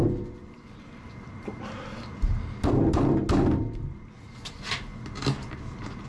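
Heavy thunks and knocks of butchering work on a kitchen counter as a large soft-shelled turtle is cut up. There is a loud thunk at the start, three heavy ones in quick succession about three seconds in, and lighter knocks near the end.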